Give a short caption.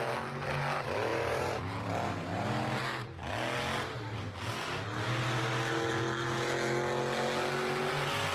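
Monster truck engines revving hard at full throttle, pitch climbing and falling again several times as they race.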